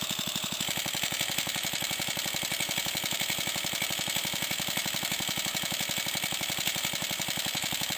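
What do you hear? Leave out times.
Vintage Suffolk stationary engine running steadily with rapid, even firing, driving a belt-driven single-cylinder air compressor that is pumping up a pressure sprayer.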